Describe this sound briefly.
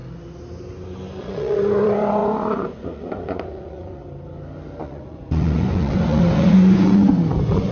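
Supercar engines revving, rising in pitch in short runs.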